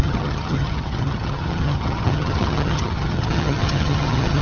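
Heavy storm rain falling on a car's roof and windscreen, heard from inside the cabin, over a steady low rumble.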